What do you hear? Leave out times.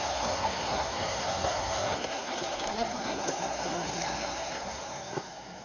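Water poured in a steady stream into a large steel pot of tomato broth, splashing.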